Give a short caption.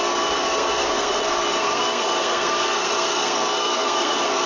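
Pressure washer running with a steady motor whine while its wand sprays water against a car body.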